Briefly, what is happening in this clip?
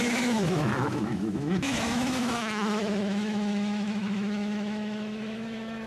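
2017 World Rally Car's turbocharged 1.6-litre four-cylinder engine running at high revs.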